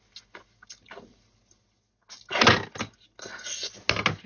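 Paper tissue rustling faintly as the table is wiped, then a large glass bowl being handled on the table, knocking against it about two and a half seconds in and again near the end.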